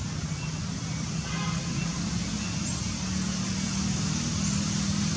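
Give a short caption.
Steady low rumble of road traffic.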